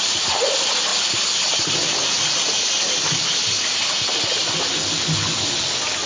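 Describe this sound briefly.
Water sloshing and light splashing as a polar bear pushes and mouths a floating plastic barrel in its pool.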